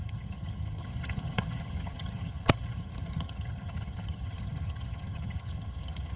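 Wood campfire crackling with many small snaps and one sharp pop nearly three seconds in.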